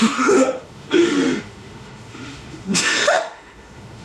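A person coughing: three harsh coughs, the first the longest, the last a little after two and a half seconds in.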